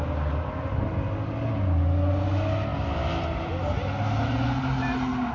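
Car engine revving hard and running at high revs as a car is driven around a coned-off track, the pitch rising and shifting as it goes.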